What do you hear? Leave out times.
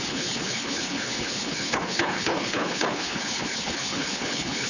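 Hammer blows on a handled top tool set over red-hot high-carbon steel on a steel block.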